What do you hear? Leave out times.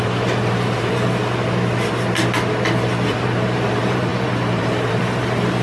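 Steady low hum of an ice-cream-roll machine's refrigerated cold plate, with a handful of short scrapes and taps of a metal spatula on the steel plate as frozen ice cream is cut and rolled.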